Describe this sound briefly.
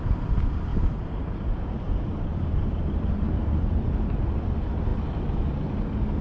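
Road traffic passing close by.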